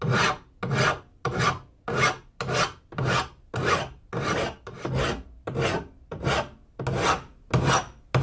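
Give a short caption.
Hand file scraping across the edge of a steel bar held in a vise.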